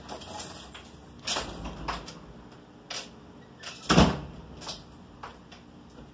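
A few light knocks and clicks in a small room, with one louder, deeper thump about four seconds in.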